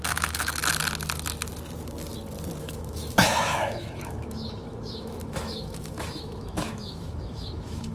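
A bundle of uncooked spaghetti being bitten: the dry noodles crackle and crunch between the teeth, then snap with one loud crack about three and a half seconds in as pieces break off and fall.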